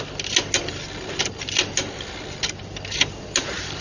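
Scattered sharp clicks from a payphone's rotary dial being turned and released as a number is dialled. Near the end a telephone bell starts ringing loudly, the call coming through.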